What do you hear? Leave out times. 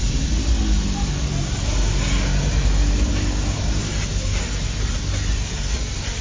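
Gravity-feed paint spray gun hissing steadily as compressed air atomises paint, with a low rumble underneath.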